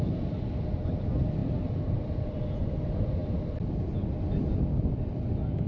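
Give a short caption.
Steady low mechanical rumble with a faint hum, typical of machinery running on an airfield flight line.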